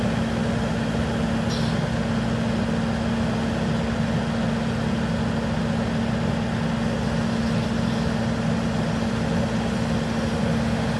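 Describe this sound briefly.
Takeuchi TB290 excavator's diesel engine idling low.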